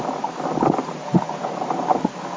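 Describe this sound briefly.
Underwater sound picked up by a submerged camera: irregular soft clicks and knocks over a muffled watery hiss.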